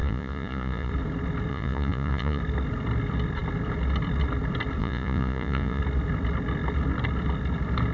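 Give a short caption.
Muffled rumble and rattle of a moving bicycle, picked up through the case of a handlebar-mounted action camera.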